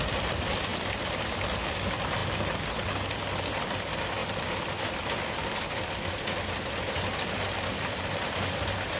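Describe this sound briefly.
Heavy rain pouring down steadily in a downpour.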